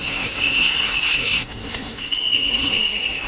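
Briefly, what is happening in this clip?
Farm animals calling.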